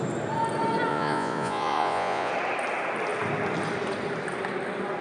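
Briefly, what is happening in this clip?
Table tennis rallies: the ball clicking sharply off bats and table, over a steady chatter of voices in a large sports hall.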